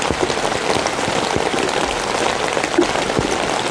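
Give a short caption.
Steady rain with many close individual drops ticking.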